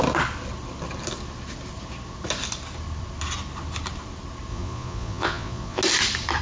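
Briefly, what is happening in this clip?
Screwdriver prying at a large snap ring inside a 5HP24 automatic transmission's A clutch drum: scattered metal clicks and short scrapes.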